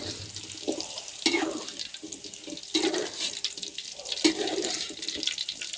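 Young jengkol beans frying in hot oil: a steady sizzle broken by irregular crackles and spatters.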